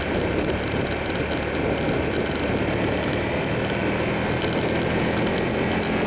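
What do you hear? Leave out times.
Steady wind and road noise rushing over a motorcycle-mounted camera, with a Buell 1125R's V-twin engine running underneath at a steady cruise.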